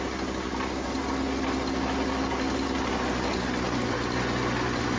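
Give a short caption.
Two-stroke ice auger engine pull-started on its rebuilt Walbro carburetor.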